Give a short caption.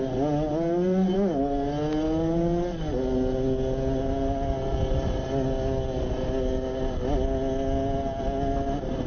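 Yamaha RX-King's two-stroke single-cylinder engine through a B2M racing exhaust, on the road.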